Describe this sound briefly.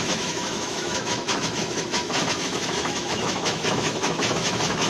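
Electric ice block crusher running, its rotor clattering fast over a steady whine as block ice is fed in and ground into crushed ice.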